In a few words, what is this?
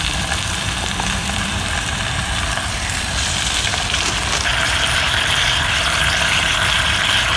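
frying bacon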